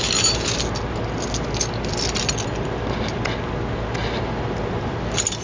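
A bunch of keys jangling in hand in a few short bursts.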